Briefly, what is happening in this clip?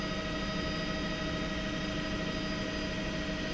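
Helicopter in steady flight, heard from inside the cabin: a constant engine and rotor drone with several steady whining tones layered over it.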